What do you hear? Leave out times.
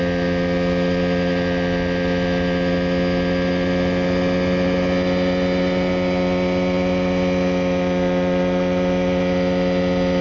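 Mosquito Air ultralight helicopter's engine and rotor running steadily in flight, heard from on board as an even hum of several layered tones over a low rumble.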